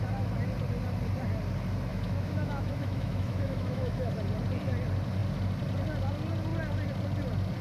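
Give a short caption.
Dredging machine's diesel engine and water pump running steadily, a deep even hum that does not change.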